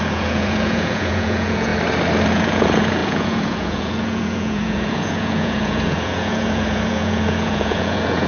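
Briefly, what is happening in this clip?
Bobcat compact track loader's diesel engine running steadily as the machine drives on its tracks, moving and spreading loose dirt with its bucket.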